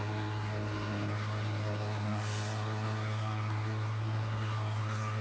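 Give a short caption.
Ural truck's engine running steadily under load, heard from inside the cab as the truck fords a fast river.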